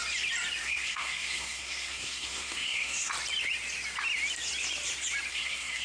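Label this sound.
turkey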